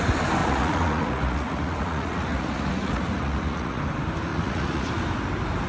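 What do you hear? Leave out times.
Road traffic on a roundabout: cars, a van and a single-decker bus going round, a steady rumble of engines and tyres with no single loud event.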